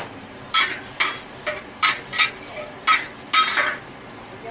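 Metal ladle and spatula scraping and clanking against a wok while stir-frying noodles. A short scrape comes first, then a string of sharp, ringing metallic clanks, roughly two a second, over a steady hiss.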